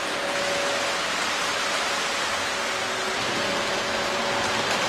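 Lionel O gauge model train running on its track: a steady whirring rush of wheels and motor, with a faint steady hum.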